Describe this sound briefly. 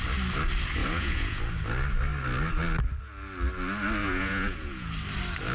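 A 450 motocross bike's engine revving hard up and down through the gears under race throttle, its pitch rising and falling over and over, with heavy wind rush on the microphone.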